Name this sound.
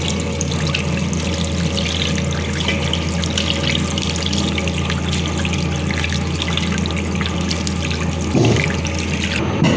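tap water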